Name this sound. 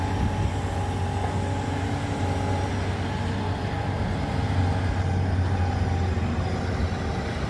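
excavator engine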